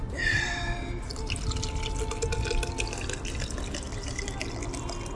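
Pocari Sweat sports drink poured from a plastic bottle into a black cycling water bottle, splashing and gurgling as it fills. A brief falling high-pitched tone sounds about half a second in.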